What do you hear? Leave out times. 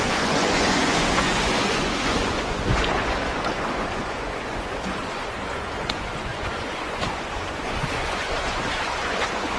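Steady rush of fast-flowing floodwater with wind buffeting the microphone, heard from the bow of a canoe running swift current.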